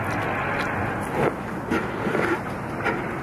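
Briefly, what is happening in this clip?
Water pouring from a metal watering can's spout into a dibber hole in loose soil, watering in a newly planted leek.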